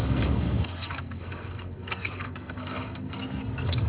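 Low road rumble inside a moving car that cuts off abruptly about a second in. After it comes quieter background with a faint hum and a few short, faint clicks.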